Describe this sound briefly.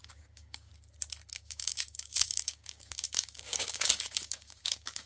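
Foil wrapper of a Topps Chrome trading-card pack being torn open and crinkled by hand.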